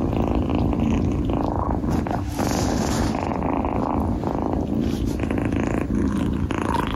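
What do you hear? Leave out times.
A kitten purring steadily, with frequent small wet clicks from licking and chewing a treat.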